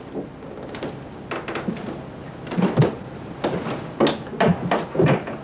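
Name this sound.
knocking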